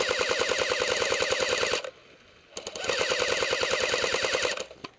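Airsoft AK-74M replica rifle firing on full auto: two bursts of about two seconds each, rapid even clicking of the gun cycling, with a short pause between them.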